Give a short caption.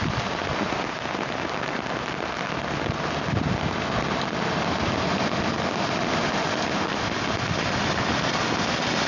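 Steady rain falling on a flooded brick-paved street, a continuous hiss of rain on water and pavement.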